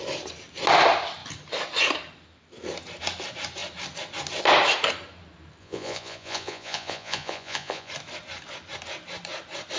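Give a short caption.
A kitchen knife sawing back and forth through raw meat on a cutting board: repeated short scraping strokes with the blade ticking against the board.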